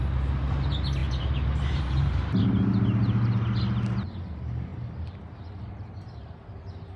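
A motor vehicle's engine running with a steady low hum that steps up in pitch about two and a half seconds in and fades out about halfway through. Birds chirp in short high calls at the same time.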